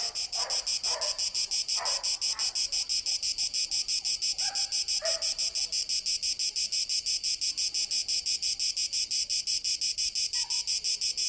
Sound effects > Animals
250710 20h40 Esperaza Gare Trains - Grasshopper up the big tree - MKE600
Sennheiser MKE600 with stock windcover P48, no filter. Weather : Clear sky, little wind. Processing : Trimmed in Audacity.